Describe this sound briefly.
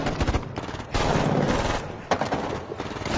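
Heavy automatic gunfire from assault rifles: long strings of rapid shots, several guns firing at once, broken by brief pauses.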